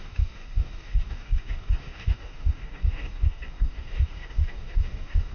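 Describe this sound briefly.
Mountain bike on a downhill trail, heard from the rider's camera.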